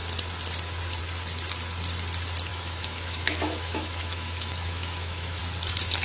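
Batter-coated baby corn deep-frying in hot oil: a steady sizzle with many fine crackles, busier near the end, as the pieces cook toward golden brown. A low steady hum runs underneath.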